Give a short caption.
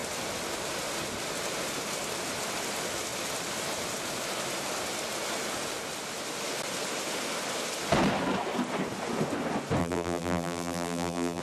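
Heavy rain pouring down in a thunderstorm, a steady loud hiss of rain on flooded ground.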